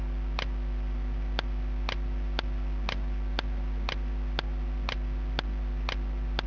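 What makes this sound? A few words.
computer mouse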